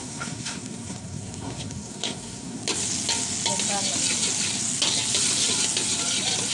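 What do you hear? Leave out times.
Blue Band margarine sizzling as it melts in a hot wok, with a metal spatula scraping and clinking against the pan.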